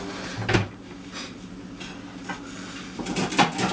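Dishes being handled while a plate is fetched: a single knock about a second in, then a run of clinks and knocks near the end.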